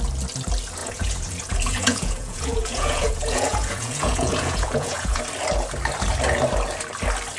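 Tap water running into a metal bowl of stinging catfish in a sink, with a hand swishing and rubbing the fish in the water as they are rinsed.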